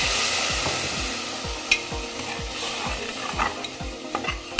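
Water poured onto hot fried vegetables and spices in a pressure cooker hisses and sizzles loudly, fading over a second or two. Then a ladle stirs the mix, scraping and knocking against the pot a few times, most sharply near the end.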